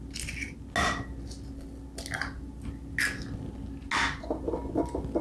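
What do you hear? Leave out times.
Eggs being cracked against a mixing bowl and separated: a handful of sharp clinks of shell on the bowl.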